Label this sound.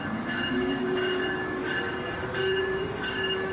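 locomotive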